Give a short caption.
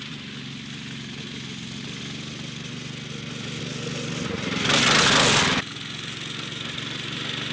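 Small single-cylinder 200cc go-kart engine running under way, a steady drone that later wavers and fades as the kart moves about.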